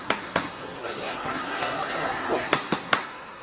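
Boxing gloves smacking into focus mitts: a quick combination of three sharp strikes at the start and another of three near the end, over a murmur of voices.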